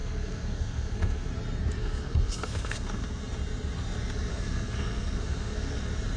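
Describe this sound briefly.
Steady low rumble of a car heard from inside the cabin.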